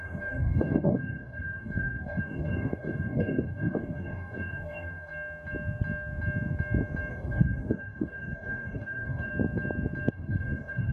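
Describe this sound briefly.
Railway grade-crossing bell ringing steadily, a constant chiming tone held throughout. Irregular gusts of low wind noise buffet the microphone underneath it.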